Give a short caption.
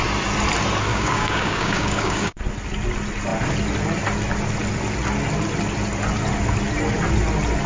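Onion fritter (peyaji) batter deep-frying in hot oil: a steady sizzle with fine crackles that grows louder as portions are dropped into the pan.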